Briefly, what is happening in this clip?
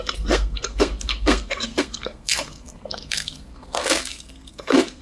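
Close-miked biting and chewing of a chocolate-glazed yeast donut topped with crunchy Oreo O's cereal.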